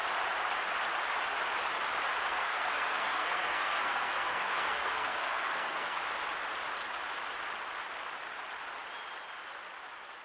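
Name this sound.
crowd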